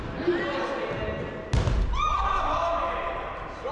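Dodgeballs striking during play, with a sharp knock at the start and a louder, deeper thud a little before two seconds in, followed by players' high-pitched shouts.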